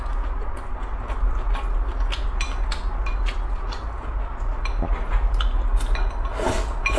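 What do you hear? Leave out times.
Close-miked eating of chili-oil cold noodles: wooden chopsticks clicking against a ceramic bowl among wet chewing and mouth sounds.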